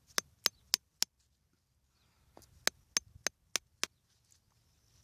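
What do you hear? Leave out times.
Sharp, hard taps of a hand-held block on the top of a grapevine scion, driving it down into the cleft of the rootstock to seat a cleft graft.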